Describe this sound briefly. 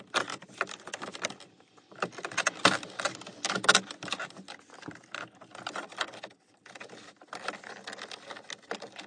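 Metal parts and tools clicking and rattling as a pickup truck's door handle hardware is worked on inside the open door.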